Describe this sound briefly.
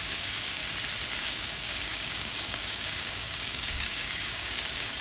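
Striploin beef steaks sizzling steadily in a very hot grill pan on high heat, with pats of butter melting on top of them.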